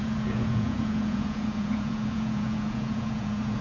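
Steady low mechanical hum with a constant drone, like a motor or fan running.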